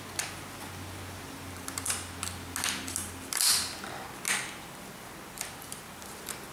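Scattered light clicks and taps of a hand transfer tool and needles on a Passap knitting machine's needle bed as stitches are moved from needle to needle. The loudest tap comes about three and a half seconds in, with another about a second later.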